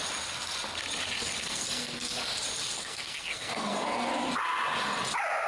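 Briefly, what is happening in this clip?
Dogs playing rough, barking and yipping.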